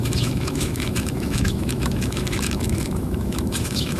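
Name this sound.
cat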